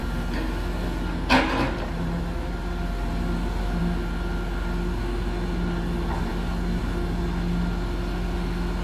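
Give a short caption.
Diesel engine of a grapple log-loader truck running steadily while its hydraulic knuckle boom works the claw.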